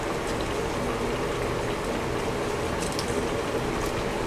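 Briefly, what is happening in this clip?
Steady bubbling and hum of chicken simmering in a gochujang sauce in a pan on the stove, with a few light taps as cabbage pieces are dropped in.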